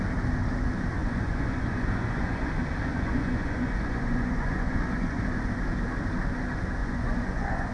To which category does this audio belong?
Soundscapes > Nature